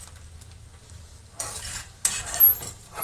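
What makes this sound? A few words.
spatula stirring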